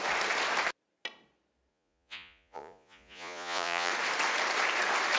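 Arena audience applauding in two bursts, each cut off abruptly, the first about a second in and the second near the end. Between them come a few sharp clicks of snooker balls striking.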